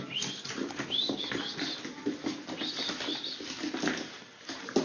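A dog whining in short, repeated high squeals, each rising and falling, mixed with scratching and scuffling.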